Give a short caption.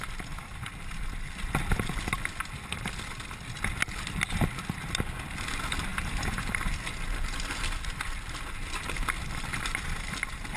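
Downhill mountain bike running fast over a dirt forest trail.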